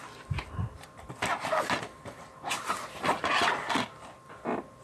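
Plastic DVD cases being handled and flipped over on a laptop lid: a scattered series of light clacks and knocks, about a dozen, with short quiet gaps between.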